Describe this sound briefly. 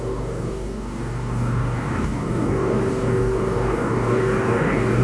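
An engine running steadily and growing gradually louder.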